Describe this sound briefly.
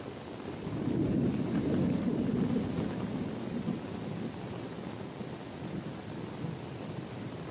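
Steady rain with three rolls of thunder.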